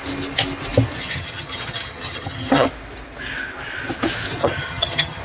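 A few light knocks and clicks from a paintbrush and a glass jar being handled; the sharpest knock comes a little under two and a half seconds in.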